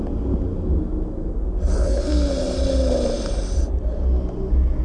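A man snoring open-mouthed in deep sleep: two long snores of about two seconds each, the first about two seconds in and the next near the end, over a steady low rumble.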